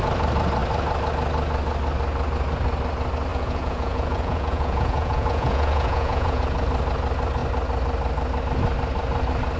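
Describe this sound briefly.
A heavy vehicle engine running steadily at a low, even speed.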